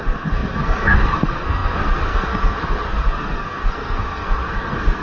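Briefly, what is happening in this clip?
Log flume boat floating along its water trough: steady running water and wind on the microphone.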